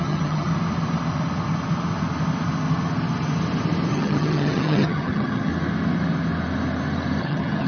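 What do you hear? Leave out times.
Small rice combine harvester running steadily while harvesting, its engine and threshing machinery giving a continuous mechanical drone.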